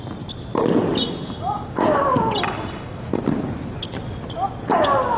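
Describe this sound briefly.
A long hard-court tennis rally: a serve.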